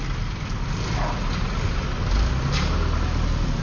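Engine of a white light box truck running close by, a steady low rumble, with street traffic around it and a short hiss a little before three seconds in.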